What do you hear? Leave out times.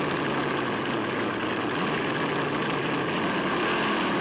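Engine sound simulator (Sense Innovations ESS-One) on an RC scale buggy, playing a V8 engine sound through its small onboard speaker.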